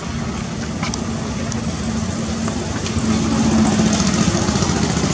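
Steady hum of a motor vehicle engine running, getting louder a little past halfway.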